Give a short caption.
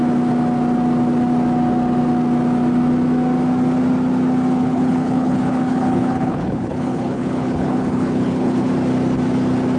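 1993 Almar Sounder 22 jet boat running under way at steady speed, its Ford 460 V8 gas engine and jet drive making a steady drone over the rush of water.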